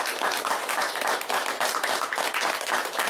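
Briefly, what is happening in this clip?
Small audience applauding, with single claps from hands close to the microphone standing out.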